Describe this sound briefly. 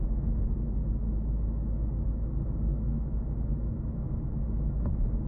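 Car driving at steady speed, heard from inside the cabin: continuous engine hum and tyre rumble on the road, with a few brief knocks.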